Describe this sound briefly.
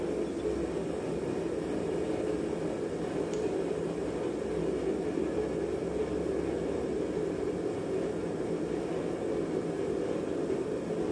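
Light metallic clinks of steel laid and shifted on an anvil face.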